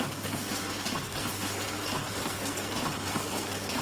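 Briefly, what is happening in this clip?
Horizontal flow wrapping machine running, a dense clatter of clicks and rattles as switch panels pass through in film.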